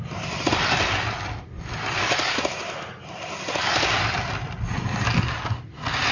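Model railway dummy HST car pushed back and forth by hand along freshly ballasted track, its wheels rolling on the rails with a rushing rumble that swells and fades about five times. The noise is much louder on the glued-down ballast than on the underlaid track, partly perhaps from leftover ballast grains interfering with the wheels.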